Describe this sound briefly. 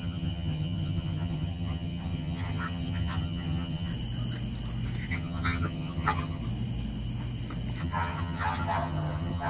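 Steady high-pitched chorus of night insects, with a steady low hum underneath and scattered faint rustles.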